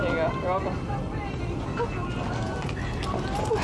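People talking, mostly in the first second, over the low background noise of a shop.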